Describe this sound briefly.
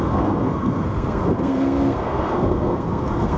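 Kawasaki KDX220 two-stroke single-cylinder dirt bike engine running under way, its pitch rising and falling with the throttle.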